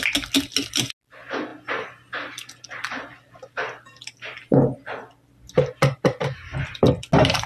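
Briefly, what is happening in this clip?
Close-up kitchen handling sounds in short bursts: cream cheese being mashed and stirred with a wire whisk in a glass bowl, with scraping and light clinks of the metal whisk on the glass.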